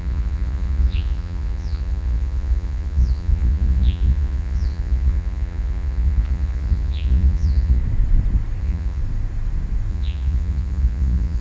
梗枋漁港, Yilan County - Fish Port
Fish Port, Traffic Sound, Birdsong sound, Hot weather